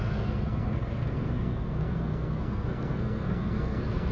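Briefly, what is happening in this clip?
Motorcycle engine running on the move, under heavy wind rush on a helmet-mounted camera's microphone.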